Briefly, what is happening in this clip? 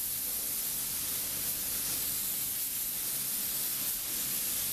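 Compressed-air paint spray gun spraying paint in a steady, loud hiss.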